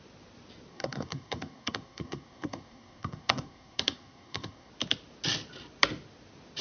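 Typing on a computer keyboard: an irregular run of key taps starting about half a second in, with a slightly heavier keystroke near the end.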